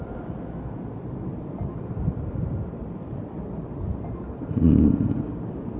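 Steady low rumble of room noise picked up by a microphone, with a short, louder low sound about four and a half seconds in.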